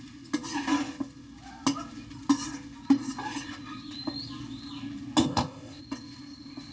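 Perforated metal spatula scraping and knocking against a wok while stir-frying rice, with irregular clanks of metal on metal as the rice is turned over.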